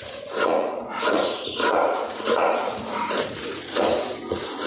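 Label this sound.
dog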